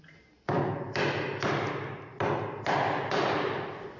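A hammer striking a Narex mortise chisel as it chops a mortise into a wooden block: six sharp blows in two groups of three, each leaving a short ringing decay.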